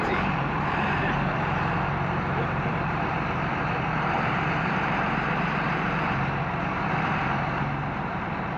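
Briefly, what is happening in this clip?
John Deere loader tractor's diesel engine running steadily under load as it pulls the flipped barn door down by a rope.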